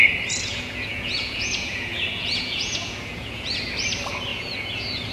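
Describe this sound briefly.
Birds chirping.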